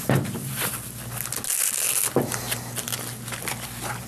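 Handling of a nylon soft carrying case just unzipped: a knock just after the start, then a short rustle of fabric about two seconds in that ends in a click, over a low steady hum.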